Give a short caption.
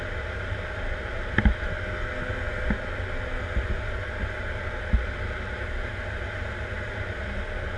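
Caterpillar 140M Series 2 motor grader's diesel engine running steadily, heard from inside the cab, with a deep drone and a few sharp knocks.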